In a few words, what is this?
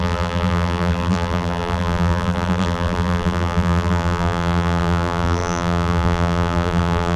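jet engine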